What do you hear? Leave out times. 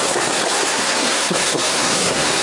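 Hurricane wind and driving rain: a steady, loud rush with gusts buffeting the microphone.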